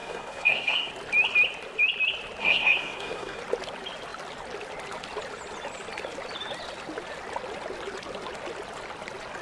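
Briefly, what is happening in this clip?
A shallow rocky river rushing over boulders in a steady hiss, with a songbird giving several short bouts of quick repeated chirps over it.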